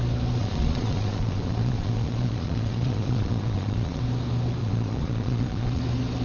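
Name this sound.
machine hum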